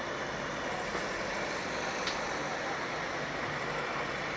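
Steady outdoor background noise, an even rumbling hiss like distant traffic, with a brief faint click about two seconds in.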